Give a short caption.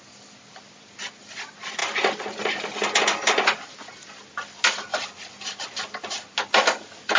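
Cloth scrubbing a greasy stainless steel barbecue side shelf in bursts of quick back-and-forth strokes.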